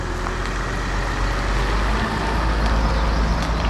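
Mercedes-Benz Sprinter van driving past on an asphalt road: a steady rumble of engine and tyres that grows stronger about two seconds in as the van draws level.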